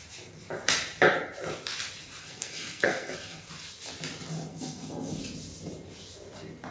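A sheet of paper being folded and creased by hand against a table: rustling and crinkling, with sharper crackles at the start, about half a second in and again about two and a half seconds in.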